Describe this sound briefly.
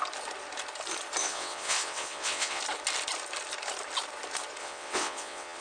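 Wooden fence boards being handled and set down: a run of light, irregular clicks and clatter with a few sharper knocks.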